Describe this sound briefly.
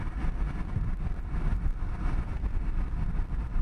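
Car cruising at highway speed, heard from inside the cabin: steady road, tyre and engine noise with a loud low rumble.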